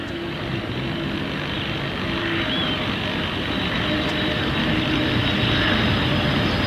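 Cessna Citation 525A business jet's twin turbofan engines during touchdown and landing rollout: a steady jet rush that grows louder as the aircraft comes nearer, with a faint high whine.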